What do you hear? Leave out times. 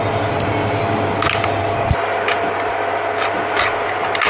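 Plastic and metal parts of a dismantled Bosch GSH 11 E demolition hammer clicking and knocking as they are handled and lifted out, a few light clicks spread out.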